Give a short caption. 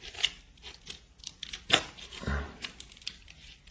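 Plastic shrink wrap on a DVD case being torn open with the help of a pencil and crinkled off. Scattered crackles and taps come first.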